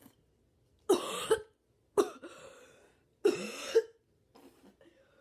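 A boy coughing hard in four loud bouts, with a few weaker coughs near the end, his throat burning from swallowed hot sauce.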